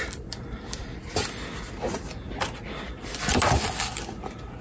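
Handling of a large art book: faint taps and rustles, then a heavy-paper page turning with a short papery swish about three and a half seconds in.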